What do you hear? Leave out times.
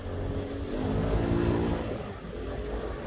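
Road traffic heard from a bicycle on a city street, over a steady low rumble.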